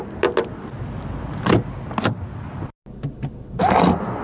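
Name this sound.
car door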